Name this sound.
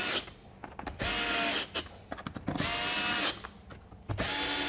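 cordless drill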